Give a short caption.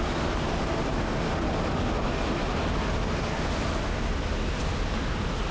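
Wind gusting on the microphone over a steady hiss of rain, with a rough rumble at the bottom that never lets up.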